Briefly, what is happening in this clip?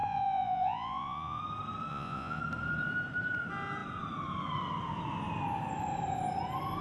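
Heavy vehicle engine and road noise.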